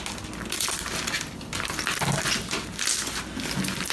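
Slime with foam packing peanuts mixed in being kneaded and stretched by hand, crunching and crackling in irregular bursts as the foam pieces are squeezed.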